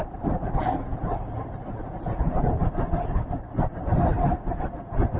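Kintetsu 400 series electric train running through a subway tunnel, heard from inside the front car: a steady rumble with irregular knocks and rattles.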